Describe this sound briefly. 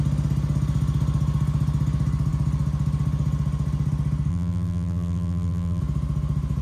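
Yamaha NVX scooter's single-cylinder engine idling steadily through an aftermarket slip-on exhaust.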